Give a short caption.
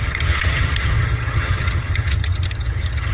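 Snowboard sliding down a groomed slope, its base and edges scraping over the snow in a hiss that swells and fades, with wind rumbling on the action camera's microphone.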